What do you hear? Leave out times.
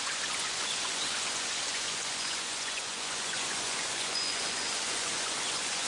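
Small forest stream running steadily over stones, a close, even splashing full of fine droplet ticks.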